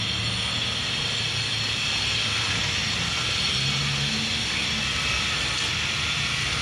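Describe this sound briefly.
Steady outdoor ambience.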